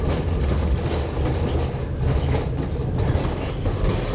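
A loud, steady machine noise, deep and rumbling, like a motor running without a break.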